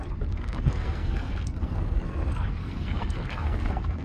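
Seawater lapping and splashing against shoreline rocks, over a steady low rumble.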